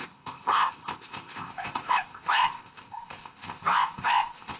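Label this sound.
dog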